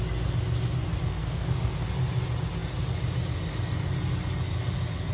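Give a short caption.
Modified V8 engine of a 1972 Holden HQ Monaro idling steadily.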